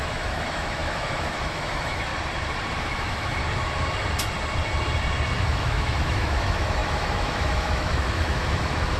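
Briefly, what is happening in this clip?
Adelaide Metro 4000-class electric multiple-unit train pulling out and running past along the platform. A steady low rumble of motors and wheels grows louder as the cars go by, with a few brief high-pitched bursts.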